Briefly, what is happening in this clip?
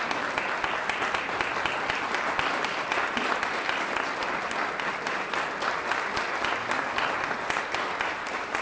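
Audience applauding.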